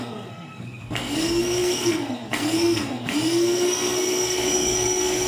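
Electric air-mattress pump motor whining up to speed and winding down as it is switched on and off several times, then running steadily as it inflates the mattress, with a brief dip and restart near the end.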